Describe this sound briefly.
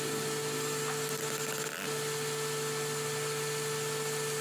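Cordless drill driving screws into pine pallet wood, with a few sharp knocks as wooden pieces are set down and handled.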